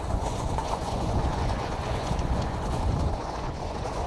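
Wind buffeting the microphone, a steady low rumble, over the light crunch of fat-bike tyres rolling across crushed shells and pebbles, with faint scattered ticks.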